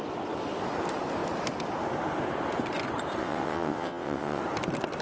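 Fast, swollen river water rushing past an inflatable boat as a steady, even rush, with a few light clicks.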